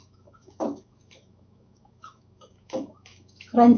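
Close-up eating sounds of a hand-fed meal of crispy fried pork belly and rice: a few short, wet mouth smacks and chews, with two brief voiced murmurs, the louder one at the end.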